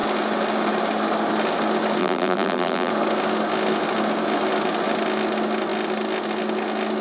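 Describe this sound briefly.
Keurig coffee maker running steadily as it brews, a constant even hum with a steady tone.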